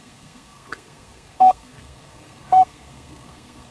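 Two short, single-pitched beeps about a second apart from the Chevy Bolt EV's infotainment touchscreen, its feedback tones as charging-screen options are tapped.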